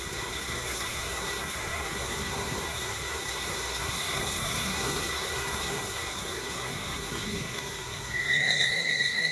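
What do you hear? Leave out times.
Abellio Alstom Coradia LINT 41 diesel multiple unit rolling into the platform and braking.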